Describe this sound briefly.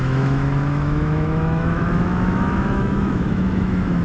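Yamaha MT-09 SP's three-cylinder engine through an aftermarket Akrapovič exhaust, heard from the saddle while riding a twisty road. Its pitch rises several times under acceleration and falls off as the throttle closes for the bends, over steady wind noise.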